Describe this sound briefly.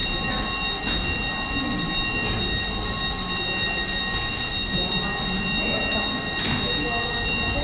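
Division bells ringing steadily, the signal that a division (a counted vote) has been called, under a murmur of voices.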